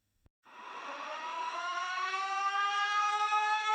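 A siren starts about two-thirds of a second in, its pitch rising steadily as it winds up and then levelling off into a steady, loudening tone.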